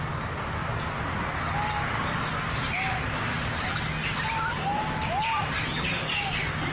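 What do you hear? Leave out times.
Birds chirping and calling in the trees.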